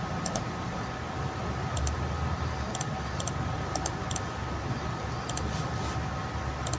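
Computer mouse clicking: about a dozen faint, irregular clicks, some in quick pairs, as components are dragged and wired in a circuit-simulation program. A faint steady hum lies underneath.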